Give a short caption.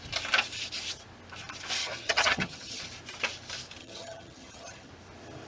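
Fingers rubbing along a fold in a sheet of paper to press a crease. Irregular short rubbing strokes with pauses between.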